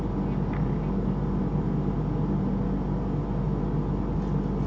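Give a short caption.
Steady low droning hum.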